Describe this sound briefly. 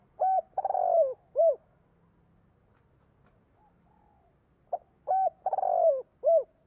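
Caged male spotted dove cooing.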